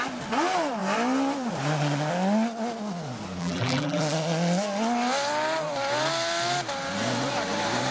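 Shortcar rally car engine revving hard on snow, its pitch climbing and falling again and again as the throttle is worked. Near the middle it makes one long climb that drops off sharply, then the note holds steadier near the end.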